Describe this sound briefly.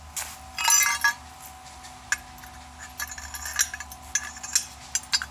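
Loose metal parts clinking and clattering as they are handled and shifted.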